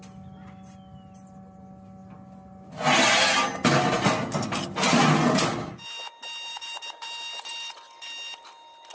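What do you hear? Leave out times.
Stick (electric arc) welding: the arc crackles and sizzles in runs that start and stop, over a steady high-pitched whine.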